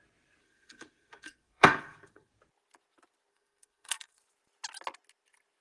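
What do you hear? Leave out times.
A few scattered clicks and knocks as the small electric motor is handled and its tight shaft turned by hand.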